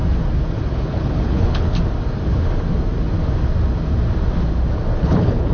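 ATR 72 turboprop cockpit noise during landing: a steady rumble and hiss of engines and airflow as the aircraft comes onto the runway, with a few short clicks about half a second and two seconds in.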